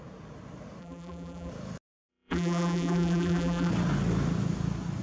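Engine noise from a motor vehicle running nearby, a steady low hum with noise over it. It cuts out briefly about one and a half seconds in, comes back louder, and fades toward the end.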